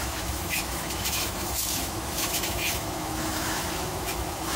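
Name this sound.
paintbrush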